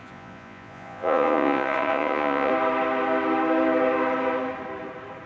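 Locomotive air horn sounding one long steady blast, starting about a second in and fading away near the end.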